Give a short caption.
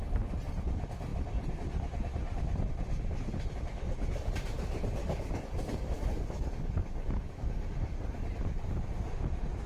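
Sleeper coach of the Dadar–Ajmer Superfast Express running at speed: a steady rumble of wheels on the rails.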